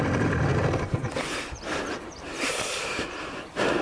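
IZh Jupiter-3 two-stroke twin motorcycle engine running for about the first second, then fading away, followed by a few short bursts of rushing, hissing noise.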